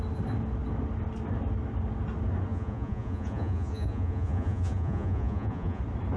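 JR East E531-series electric multiple unit running, heard from inside the passenger car: a steady low rumble of wheels on rail, with a single sharp knock about three and a half seconds in.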